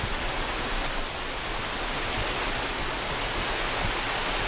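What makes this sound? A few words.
stream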